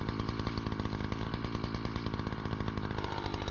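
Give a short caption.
Echo two-stroke chainsaw cutting oak limbs.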